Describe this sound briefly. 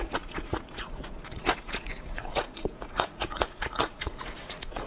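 Close-miked eating sounds: steady wet chewing with many small crisp bites and crackles, as raw red chili peppers and chili-coated enoki mushrooms are bitten and chewed.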